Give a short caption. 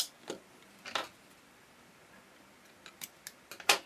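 Plastic toy noodle press creaking and squeaking as its plunger is forced down to push clay out as noodles.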